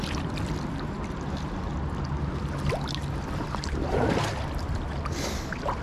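Stream water running steadily, with brief splashes and knocks as a caught brown trout is released into it.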